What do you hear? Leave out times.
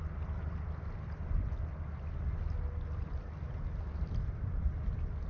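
Wind buffeting the microphone: a steady low rumble with small gusts.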